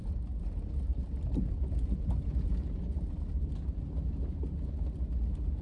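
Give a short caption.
Four-wheel-drive vehicle driving along a dirt trail: a steady low rumble of engine and tyres.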